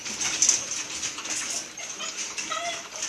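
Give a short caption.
A litter of six-week-old Belgian Malinois puppies lapping milk from a steel bowl: a busy run of quick wet laps and clicks of tongues and muzzles against the bowl.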